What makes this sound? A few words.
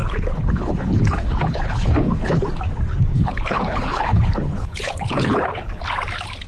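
kayak paddle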